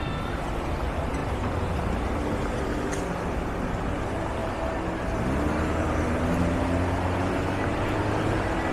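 Road traffic on a city street: a steady hum of vehicles, with one engine rising in pitch as it accelerates from about five seconds in.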